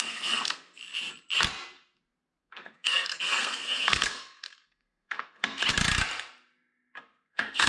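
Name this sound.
impact wrench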